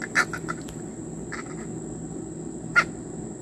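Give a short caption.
A crow calling.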